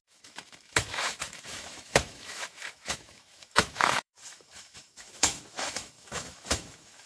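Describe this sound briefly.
Dry leaves and plant stems rustling and crunching.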